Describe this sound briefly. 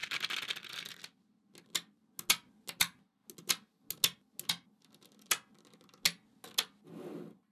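Small neodymium magnetic balls clicking as strips and sheets of them are snapped onto and pulled off a layered square of balls. The clicks are sharp and irregular, sometimes in quick runs, with short stretches of rattling in between.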